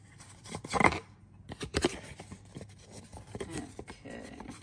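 Cardboard box insert rustling and clicking as plastic crochet hooks are pulled out of their slots, with a louder knock about a second in and a few smaller ones after.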